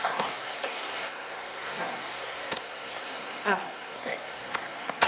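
Chicken frying in a pan, a steady sizzle, with scattered sharp knocks of a kitchen knife striking a plastic cutting board as sweet potatoes are sliced.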